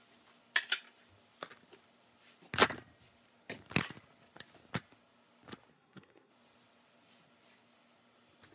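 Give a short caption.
Scattered clicks, knocks and light clinks of household items being picked up and set down.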